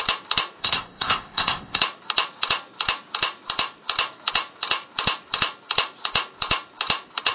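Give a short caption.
Sharp mechanical clicking from hand work on a motorcycle engine's opened top end, around the cam chain and sprockets.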